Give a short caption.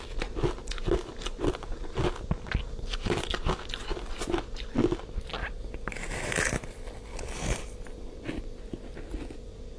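Soft, powdery ice coated in matcha powder being bitten and chewed: a dense run of small crunches, with a few louder bites.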